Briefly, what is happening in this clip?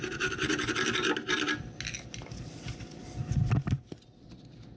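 A screwdriver blade scraping old gasket material off a boiler's metal burner plate, in runs of quick back-and-forth strokes with short pauses between them.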